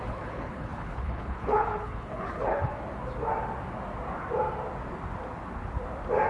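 A dog barking: about five short, separate barks spread over several seconds, over a steady low background rumble.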